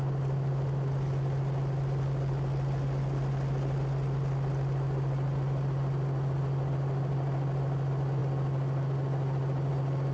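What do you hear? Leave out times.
Helicopter in flight, heard from inside the cabin: a loud, steady drone with a strong low hum that holds level throughout.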